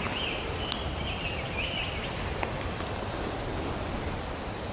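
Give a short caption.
A steady, high-pitched insect drone holding one note.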